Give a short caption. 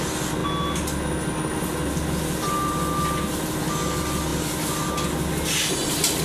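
Inside an Orion VII NG CNG transit bus: a burst of air hiss with a repeated short warning beep.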